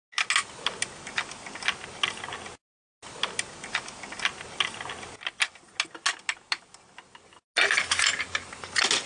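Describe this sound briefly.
Small screwdriver turning screws out of the underside of a die-cast metal toy truck: a run of small metallic clicks and ticks.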